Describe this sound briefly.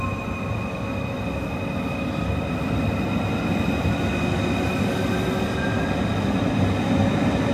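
JR 285 series Sunrise Express sleeper train pulling out.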